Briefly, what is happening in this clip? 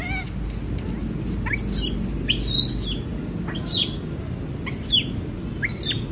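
A baby macaque screaming over and over, short sharp high cries at irregular intervals with a few lower wavering calls among them: the distress calls of a young monkey left alone in its cage.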